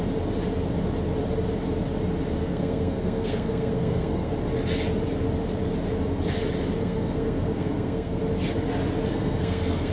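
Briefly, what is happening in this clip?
Steady roar of a welding booth's fume-extraction blower, with a constant hum.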